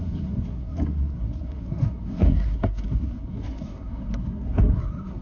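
Low steady rumble of a car, with two loud thumps about two and a half seconds apart.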